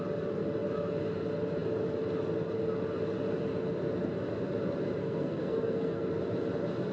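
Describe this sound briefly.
Diesel railcar running at steady speed, heard from the driver's cab: an even engine and rolling noise with a steady whine over it.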